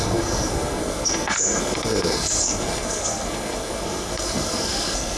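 Insects buzzing steadily in woodland, with a few short high chirps. A cluster of sharp clicks and knocks comes about one and a half seconds in.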